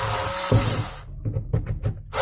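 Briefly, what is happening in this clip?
Handheld electric drill running steadily with a motor whine while drilling up into a melamine-covered particle board shelf.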